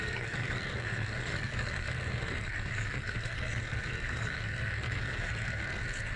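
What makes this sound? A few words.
model airplane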